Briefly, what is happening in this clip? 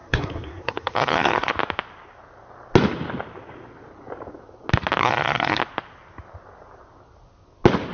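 Dominator PFX574C 10-shot crackle chrysanthemum fireworks cake firing shot after shot.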